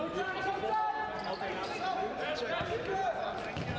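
Futsal being played in a sports hall: shoes squeaking on the court floor, sharp knocks of the ball being kicked, and players calling out, all echoing in the hall.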